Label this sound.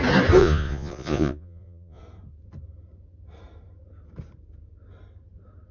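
crash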